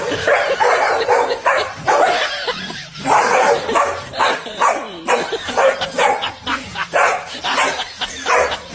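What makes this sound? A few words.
dog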